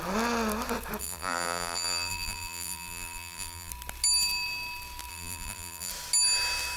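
Sound-design soundtrack: a wavering, voice-like wail lasting about a second. Then a bell-like chime is struck three times, about two seconds apart, each strike ringing on over a steady high tone.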